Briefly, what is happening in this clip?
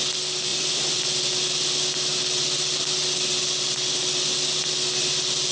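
Electric arc welding on steel box tube: the arc gives a steady hiss.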